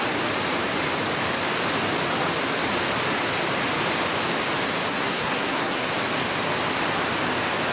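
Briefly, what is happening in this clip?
Heavy rain pouring down in a loud, steady hiss.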